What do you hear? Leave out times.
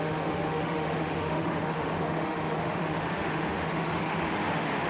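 Street traffic with a vintage tram approaching along street track.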